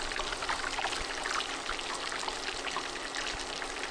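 Hot oil bubbling and crackling as quesadilla wedges deep-fry in a cast iron skillet: a steady crackling hiss, with a faint steady hum underneath.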